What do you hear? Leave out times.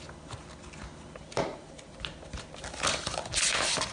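Pages of a hardcover comic book being turned by hand: irregular, brief paper rustles and swishes.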